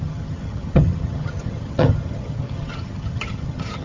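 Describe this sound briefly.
Glass liquor bottles being handled on a bar top.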